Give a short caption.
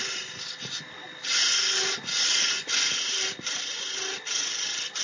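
A turning tool on a wood lathe cuts a spinning glued-up laminated wood cylinder, with a steady rasping cut.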